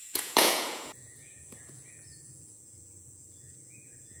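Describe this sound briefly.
Slingshot shots.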